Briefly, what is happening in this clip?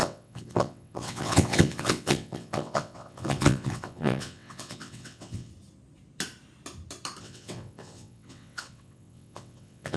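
Green plastic Speed Stacks sport-stacking cups being stacked and unstacked at speed on a stacking mat: runs of quick, light plastic clacking as the cups knock together and tap down.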